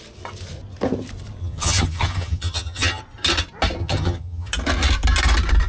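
New chrome motorcycle exhaust pipes being unpacked: protective foam sleeves and plastic wrapping rustling and crinkling, with scattered clinks and knocks as the metal pipes are handled and set down on cardboard.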